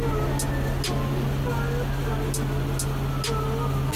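City bus engine running with a steady low hum as the bus pulls in, with faint scattered clicks over it; the hum cuts off at the end.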